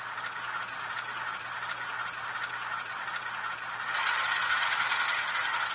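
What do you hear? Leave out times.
Onboard sound decoder of an HO-scale ALCo diesel locomotive model, playing prime-mover engine sound through its small speaker. It runs steadily.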